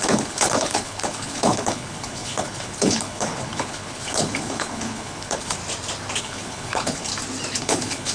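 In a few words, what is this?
taps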